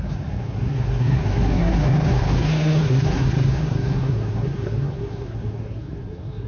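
A motor vehicle's engine passing by, its hum swelling to a peak about two and a half seconds in and then fading away. A few light clicks of metal parts being handled are heard near the start and near the end.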